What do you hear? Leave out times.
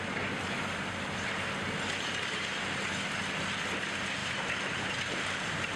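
High-reach demolition excavator pulling down a concrete building: a steady din of diesel engine and hydraulics, with sharp cracks of breaking concrete now and then.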